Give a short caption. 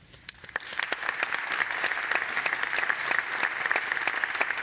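Audience applauding.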